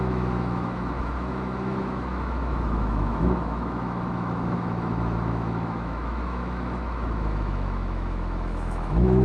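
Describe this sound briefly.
Mazda MX-5's four-cylinder engine heard through its stock exhaust, pulling uphill. The engine note steps up and down with throttle and gear changes.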